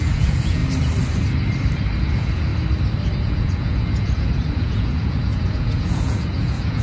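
Steady low outdoor rumble, with a few brief soft rustles near the start and again about five and a half seconds in.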